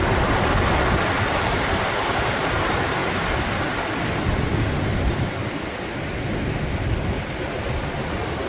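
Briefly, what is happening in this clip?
Heavy typhoon-driven surf breaking on a rocky shore: a continuous loud rush of water that swells and eases as each set of waves comes in, with a deep low rumble underneath.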